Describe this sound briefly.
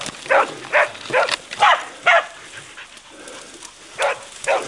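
Pig-hunting dog barking over and over, in quick runs of two to five sharp barks with short gaps between.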